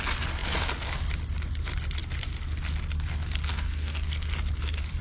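Cooking fire crackling, with scattered small pops and clicks over a steady low rumble.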